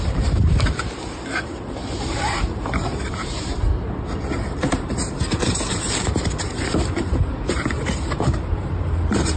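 Handling noise while unpacking a food steamer from its box: scraping and rustling of cardboard and plastic-wrapped plastic parts, with many light clicks and knocks and one thump about half a second in.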